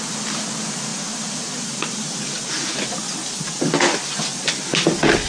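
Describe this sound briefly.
A sheet of poster board being shifted across a workbench and a long metal straightedge being handled and laid down on it.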